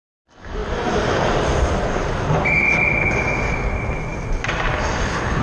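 After a second of silence, the noisy background of an indoor ice hockey rink. About two and a half seconds in, a referee's whistle blows one steady high note for about two seconds, cut off by a sharp click.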